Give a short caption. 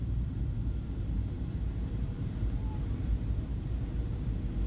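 Inside the cabin of a Boeing 737-700 on approach to land: its CFM56-7B turbofan engines and the airflow make a loud, steady low rumble with a faint even hum.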